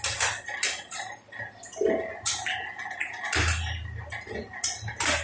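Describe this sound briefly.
Chopped vegetable pieces being picked out of a steel plate of water and dropped into an aluminium pot: irregular clicks and knocks with light water splashes.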